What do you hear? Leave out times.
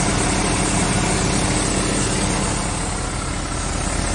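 Scania S tractor unit's Euro 6 diesel engine idling steadily, heard at the open engine bay under the tilted cab.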